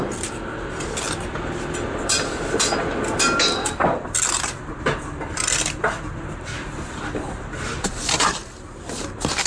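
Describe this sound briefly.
Bricklaying work: a steel trowel scraping and tapping mortar and bricks, giving irregular sharp knocks and metallic clinks over a steady low rumble.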